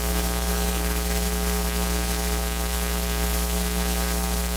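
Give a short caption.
Steady electrical mains hum with a stack of evenly spaced overtones, over a faint even hiss.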